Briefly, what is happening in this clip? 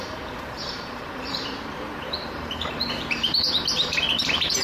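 European goldfinch singing.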